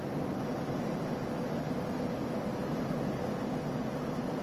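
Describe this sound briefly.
Steady cabin noise inside an Embraer ERJ-145 regional jet in its climb after takeoff: the drone of its rear-mounted Rolls-Royce AE 3007 turbofans and rushing air, with a steady hum running through it.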